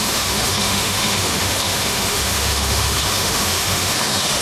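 Raw mutton pieces and sliced onions sizzling steadily in hot oil in a cooking pot, the meat freshly added and starting to sear.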